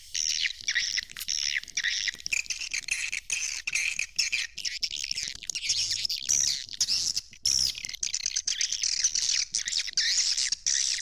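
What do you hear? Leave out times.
Swiftlet lure-call recording: a dense, continuous chorus of high-pitched edible-nest swiftlet chirps and twitters, played to draw swiftlets into a swiftlet house.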